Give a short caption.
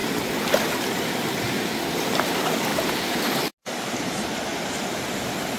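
Mountain creek running: a steady rush of flowing water, broken by two brief dropouts where the clips are cut together.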